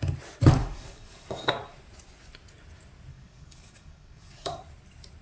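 A chisel knocking and scraping against a wooden workbench: a few light knocks, a sharp one about half a second in and another a second later, then two lighter knocks near the end.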